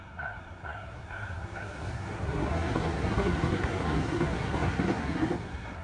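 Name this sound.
crossing bell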